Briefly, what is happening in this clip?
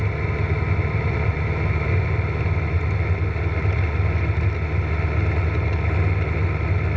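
Motorcycle engine running steadily under way, heard from a camera mounted on the bike.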